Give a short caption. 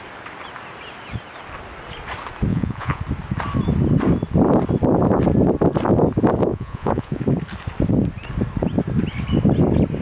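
Wind buffeting the camera's microphone.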